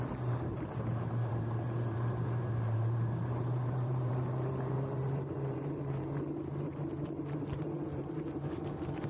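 Suzuki 140 hp four-stroke outboard running steadily at cruising speed, its note edging slightly higher about halfway through, with wind on the microphone and water rushing past the hull.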